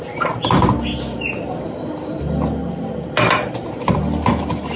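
Wire whisk stirring in a plastic mixing bowl, with a few sharp clicks and taps as it strikes the bowl, once about a second in and several more past the middle.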